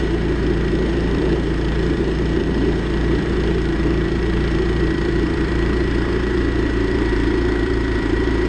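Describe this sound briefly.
Drain jetting machine's engine-driven pump running steadily at a constant pitch while pipes are jetted, a low engine drone with a thin high whine over it.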